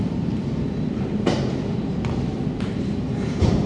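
Hall room tone with a few sharp knocks and thumps from movement on a stage, the loudest about one and a half seconds in and another near the end as a performer pushes up from a metal-framed chair.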